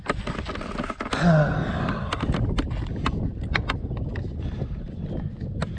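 Rustling and knocking of a body-worn camera as it is jostled, over a low steady rumble, with scattered sharp clicks. There is a short vocal sound about a second in.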